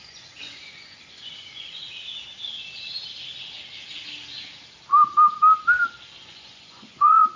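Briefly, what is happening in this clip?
Small birds chirping steadily in the background over a faint high hiss.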